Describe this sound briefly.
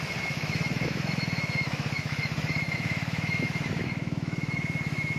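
Motorbike engine running steadily at low speed through floodwater, under a constant rush of water spray and wind. A thin high whine comes and goes.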